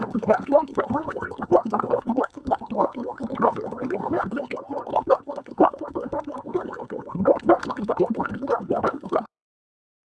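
Water bubbling and gurgling, a dense run of quick plops that cuts off suddenly near the end.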